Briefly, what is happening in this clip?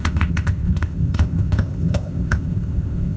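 Airliner cabin noise during the roll-out after landing: a steady low rumble.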